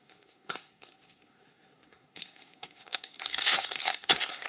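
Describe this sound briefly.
Light scattered ticks of cards being handled.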